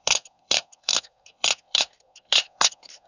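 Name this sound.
gunfire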